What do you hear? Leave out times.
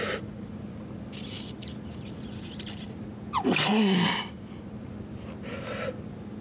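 A weightlifter breathing hard through a set of seated machine rows.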